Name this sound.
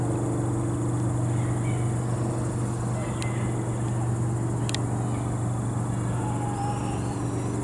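cricket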